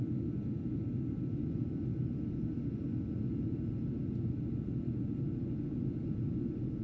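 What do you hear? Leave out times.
Steady, low cabin noise of a Boeing 737 jet airliner in flight on its descent: engine and airflow noise heard from inside the cabin, with a faint steady whine above it.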